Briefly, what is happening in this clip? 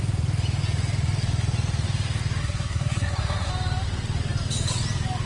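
Short pitched macaque calls: a few brief level calls.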